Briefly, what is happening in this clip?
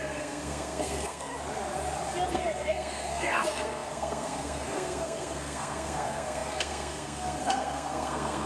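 Gym background of indistinct voices.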